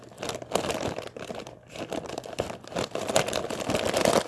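Plastic poly mailer bag crinkling and rustling as it is handled and worked open, in irregular crackles that grow louder over the last couple of seconds.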